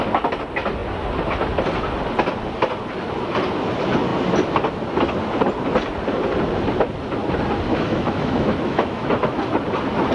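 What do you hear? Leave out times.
Narrow-gauge railway carriage running along the track, its wheels clattering over the rail joints in a steady, continuous rattle, heard from an open carriage window.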